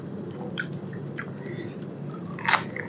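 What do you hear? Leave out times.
Close-up chewing and crunching of crisp raw vegetables, sharp crunches coming in clusters with pauses between, over a steady low hum.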